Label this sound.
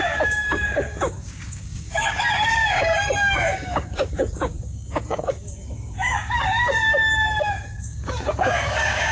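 rooster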